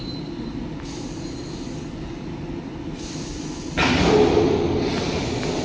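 Battery recycling plant machinery running: a steady mechanical rumble with a hiss, suddenly louder about three and a half seconds in.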